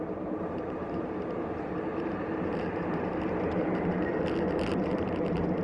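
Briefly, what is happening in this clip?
Car driving on city streets, heard from inside the cabin.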